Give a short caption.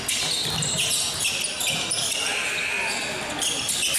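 Basketball being dribbled and bouncing on a hardwood gym floor, with indistinct shouts and chatter from players and spectators echoing in a large gym.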